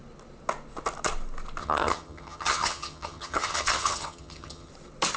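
Foil wrapper of a hockey trading card pack crinkling and tearing as it is ripped open by hand, with irregular sharp crackles and one louder crack near the end.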